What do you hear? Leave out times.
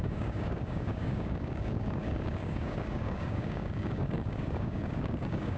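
Loud, steady wind noise buffeting an action camera's microphone on a Honda Forza 350 scooter riding at speed, with the scooter's engine and road noise underneath.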